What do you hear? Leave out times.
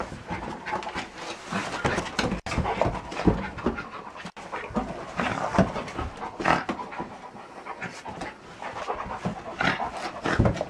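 Jack Russell terrier and flat-coated retriever play-wrestling.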